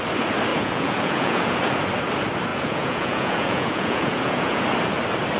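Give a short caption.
Steady rushing of water with wind, starting suddenly a moment in and holding at an even level.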